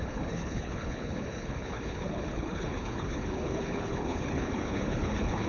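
Steady street noise heard from a moving bicycle: wind on the microphone and passing traffic, a little louder in the second half.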